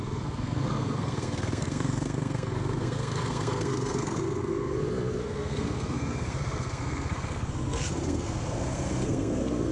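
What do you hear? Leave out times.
Dirt bike engine running under a rider on a trail, the revs climbing and dropping again and again with throttle and gear changes.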